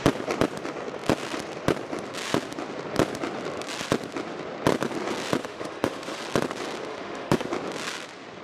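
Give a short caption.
Primed Pyrotechnics firework barrage cakes firing.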